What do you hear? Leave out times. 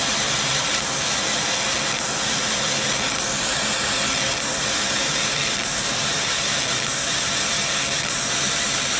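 CO2 laser cutter cutting 0.3 mm brass sheet.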